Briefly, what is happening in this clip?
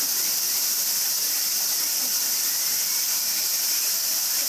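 A chorus of cicadas buzzing in a steady, high-pitched drone that never lets up.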